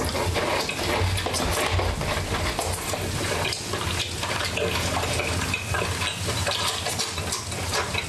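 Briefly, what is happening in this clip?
Close-miked eating sounds: wet chewing and mouth noises, with a spoon clicking and scraping against a plastic cup and dishes, as a dense crackle of small clicks.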